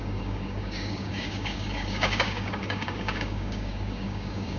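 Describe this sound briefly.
Chicken thighs in a cream sauce simmering and reducing in a pan over a steady low hum.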